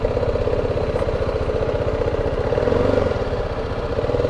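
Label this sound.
motorcycle engine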